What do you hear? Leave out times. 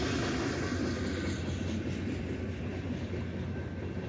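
BNSF freight train's lead locomotive, a GE Dash 9-44CW, sounding its horn for a grade crossing: a long blast, a short blast.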